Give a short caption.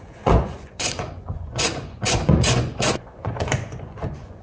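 Plastic interior door trim panel of a Honda Civic being pressed and knocked back onto the door, its push clips snapping into place.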